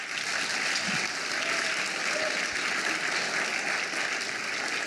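Audience applauding in a hall: the applause breaks out suddenly and then carries on steadily.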